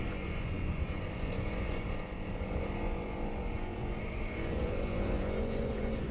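Honda CRF300L's single-cylinder engine running steadily under way on a dirt trail. Its pitch climbs a little about two-thirds of the way through, then drops back.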